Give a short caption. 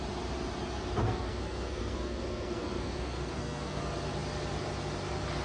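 Steady machinery hum and hiss in a machine shop.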